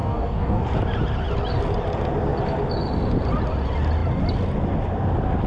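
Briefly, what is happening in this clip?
Wind buffeting the microphone in a steady low rumble, with a spinning fishing reel being cranked close by.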